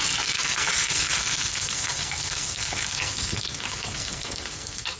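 Battered lobster tail deep-frying in hot oil: a steady sizzle with scattered crackles, fading gradually as the tail is lifted out of the oil.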